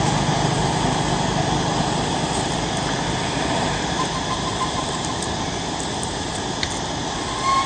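Steady outdoor insect chorus over a background hiss, with a few faint ticks and one short whistle-like note near the end.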